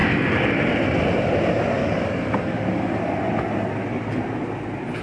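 Steady rumble of a passing vehicle that slowly fades, with a light tick near the end.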